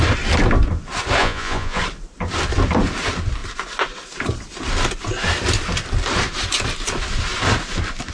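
Fabric slip-on seat cover being pulled and worked down over a bucket seat's backrest: rustling and scuffing of the cloth with a few sharp knocks, the loudest about three and four seconds in.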